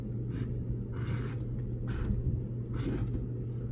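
Scratch-off lottery ticket being scraped with a small hand-held scraper: about four short scratching strokes, with a steady low hum underneath.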